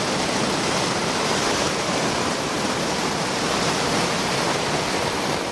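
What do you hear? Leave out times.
Wind rushing past a radio-controlled model aircraft in flight, heard from its onboard camera, with the thin whine of its motor.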